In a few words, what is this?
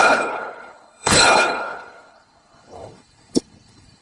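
pistol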